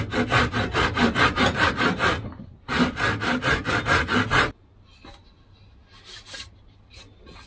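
Steel hand saw cutting a notch into a softwood block clamped in a bench vise: two runs of quick, even strokes, about five a second, with a short pause between them. Fainter scattered knocks follow.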